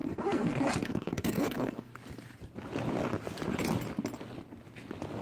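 Zipper on the main pocket of a nylon backpack being pulled open in two long raspy runs, with the bag's fabric rustling as it is handled.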